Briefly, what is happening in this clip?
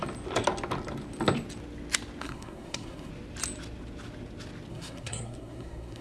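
Small metal clicks and rattles of the XP-LOK tensioning blocks and their steel tensioning wire being handled as the blocks are loosened and the excess wire pulled free.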